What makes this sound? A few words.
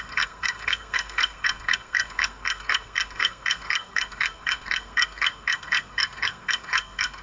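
clock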